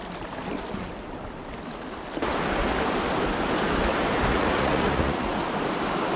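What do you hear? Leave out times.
Rushing river rapids around a kayak running through them.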